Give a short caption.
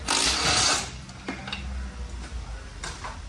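Irregular metallic clinks and knocks of automatic-transmission parts and hand tools being handled during a teardown, a dozen or so sharp hits at uneven intervals, over a steady low hum.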